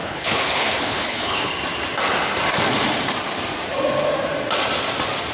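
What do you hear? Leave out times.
Badminton rackets hitting a shuttlecock again and again in a doubles rally, with short high squeaks of shoes on the court floor between the hits. Voices carry in the hall.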